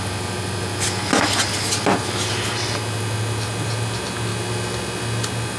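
Small parts of a Master 175 four-digit combination lock clicking against each other as they are pressed and wiggled to fit back together: two sharp clicks under a second apart, a little over a second in. A low steady hum runs underneath.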